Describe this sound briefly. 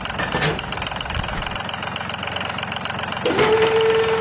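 Steady engine running with a low, even hum.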